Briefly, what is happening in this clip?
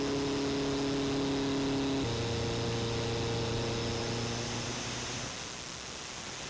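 VW Rabbit's 1.6-litre turbodiesel engine heard at the intake, accelerating through the gears: the engine note climbs, breaks off at the shifts and steps to a new pitch.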